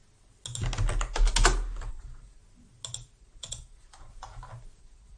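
Typing on a computer keyboard: a quick run of keystrokes about half a second in, then a few scattered single key or mouse clicks.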